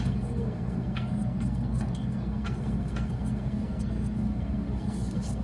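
Steady low machine hum with even low-pitched tones, with scattered light clicks and taps over it.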